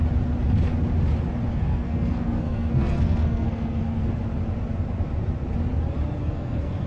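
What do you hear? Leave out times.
Optare Versa single-deck bus heard from inside the saloon while under way: a steady engine drone over road rumble.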